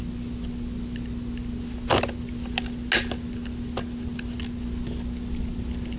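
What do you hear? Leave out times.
Small scattered clicks and scrapes of a screwdriver and a utility knife prying at the plastic housing of a Bernzomatic TS3000 trigger-start torch.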